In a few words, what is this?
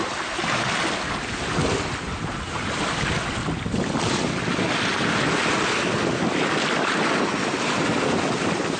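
wind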